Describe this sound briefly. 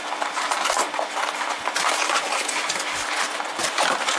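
Cardboard box being opened by hand.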